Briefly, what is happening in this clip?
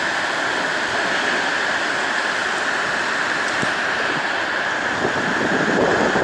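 Steady wash of sea surf with wind blowing across the microphone.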